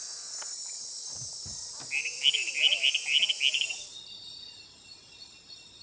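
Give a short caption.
Night-time tropical rainforest insect chorus: several steady high-pitched trills layered together, the mix changing abruptly a few times.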